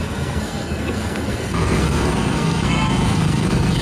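Street noise with a steady low rumble of road traffic, stepping louder about one and a half seconds in.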